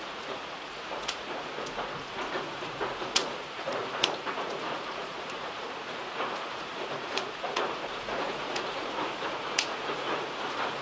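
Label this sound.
wood fire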